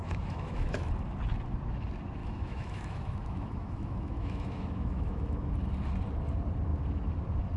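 Wind buffeting the microphone as a steady low rumble, with faint clicks and the soft whir of a baitcasting reel being cranked in.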